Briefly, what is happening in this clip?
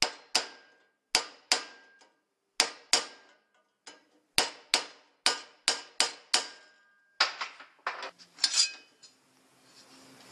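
Metal hammer striking sheet metal clamped in a bench vice.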